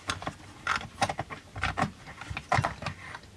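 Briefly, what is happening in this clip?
Chainsaw chain and guide bar being fitted onto the saw by hand, with irregular metallic clicks and clatter as the chain links are worked around the clutch.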